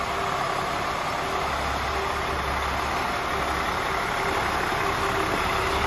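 DAF CF400 tractor unit's Paccar 400 bhp Euro 6 diesel engine idling steadily.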